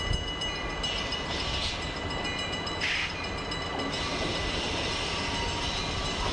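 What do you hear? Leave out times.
Two EMD diesel locomotives, Escanaba & Lake Superior SD40-2 503 leading GP38 402, running light as they approach and pass close by: a steady engine rumble with high, steady wheel-on-rail squeal over it.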